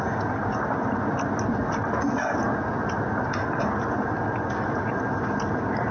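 A person chewing a bite of soft taco, with small wet mouth clicks over steady background noise.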